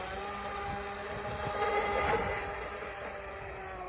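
Electric motor of a radio-controlled model speedboat whining at a steady pitch while the boat runs at speed. It swells louder about two seconds in.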